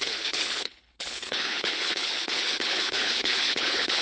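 Portable radio used as a spirit box, sweeping through stations: loud static hiss chopped by rapid clicks, about five a second, with a brief dropout about a second in.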